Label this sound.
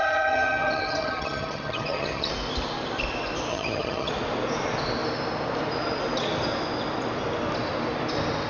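buzzer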